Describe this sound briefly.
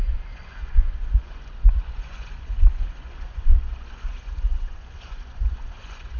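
A small hand-propelled boat moving through floodwater.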